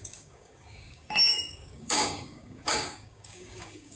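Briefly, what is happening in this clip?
Scattered light metallic clicks and clinks as a steel muffler hanger bracket and its bolt are worked loose by hand from a motorcycle's rear frame.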